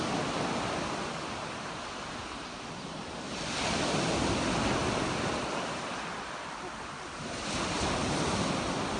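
Small waves breaking on a sandy beach and washing up the shore. Three breaks, each swelling and fading, about four seconds apart.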